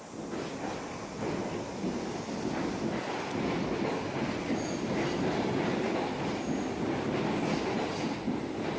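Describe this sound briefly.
New York City subway train running past the platform: a loud, steady rumble with steel wheels clattering over the rail joints.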